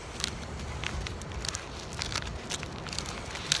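Light crackling and rustling of paper and cardboard mail packaging being handled, scattered faint clicks over a steady low background rumble.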